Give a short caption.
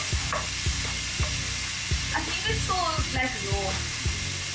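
Diced carrots and peas sizzling in a hot non-stick pan as a wooden spatula stirs them.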